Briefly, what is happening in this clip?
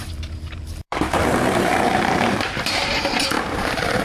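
Skateboard wheels rolling on concrete, with the sharp clacks of the board popping and landing tricks, in several short stretches that change abruptly.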